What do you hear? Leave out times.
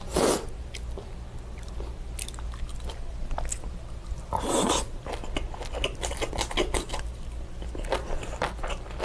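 Close-miked chewing and crunching of a mouthful of rice with kimchi, many small wet clicks from the mouth.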